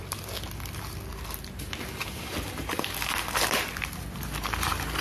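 Taped cardboard shipping box being pulled open by hand: scattered crackling of cardboard and packing tape, with two sharp snaps close together about three seconds in.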